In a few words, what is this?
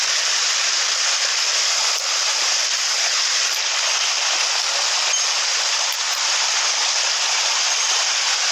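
stream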